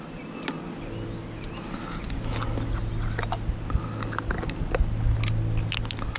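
Small plastic bait-dye jars (JJ's Magic) clicking and knocking against each other in a plastic tray as one jar's lid is twisted off, with scattered sharp clicks and a quick run of clicks near the end.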